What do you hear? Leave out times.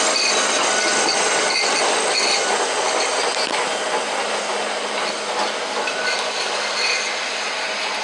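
Blackpool Balloon double-deck tram passing close by.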